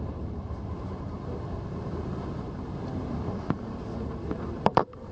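Steady low engine and road rumble heard from inside a slow-moving bus. Several sharp clicks or knocks come in the second half, the loudest about five seconds in.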